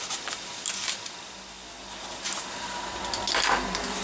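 White charcoal pencil scratching softly on toned paper in a few faint short strokes, followed about three and a half seconds in by a louder brief rustle of the sketchbook being handled.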